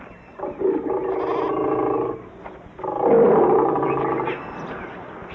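Asiatic lion growling twice, each growl about a second and a half long, the second one louder.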